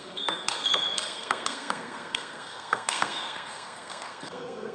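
Table tennis rally: the ball clicks sharply off rackets and table in a quick, irregular series that thins out after about three and a half seconds. There are a couple of short high squeaks about half a second and three seconds in.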